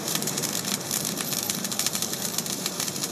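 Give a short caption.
Stick-welding arc crackling steadily as a rod electrode burns along a steel plate.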